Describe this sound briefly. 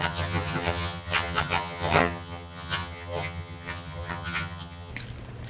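White plastic fork clicking and scraping against a clear plastic takeout container of wet chili cheese fries, the thin plastic crackling as the container is lifted and tilted.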